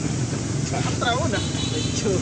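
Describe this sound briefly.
Voices of people talking intermittently in the background, over a steady low hum.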